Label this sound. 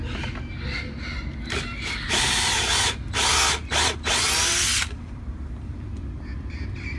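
cordless drill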